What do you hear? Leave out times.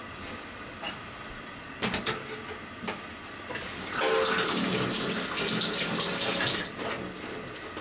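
Oil heating in a frying pan, crackling and sputtering.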